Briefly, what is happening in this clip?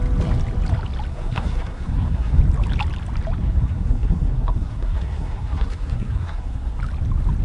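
Small waves lapping and splashing against a lakeshore rock, with a steady low rumble of wind on the microphone.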